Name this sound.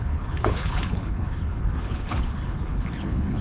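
stingray splashing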